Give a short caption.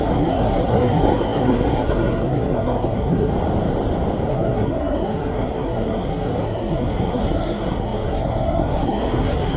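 Ocean surf washing over the rocks, mixed with wind rumbling on the microphone: a steady, even rush without distinct events.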